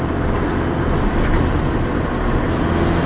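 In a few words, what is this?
car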